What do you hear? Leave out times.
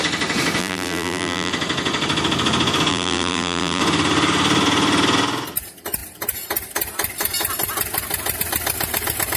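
Tractor engine sound.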